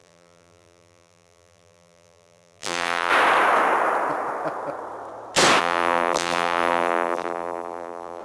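Three rifle shots from a Ruger Mini-30 in 7.62x39mm: one about two and a half seconds in, then two more in quick succession about a second apart, each report followed by a long echo fading slowly.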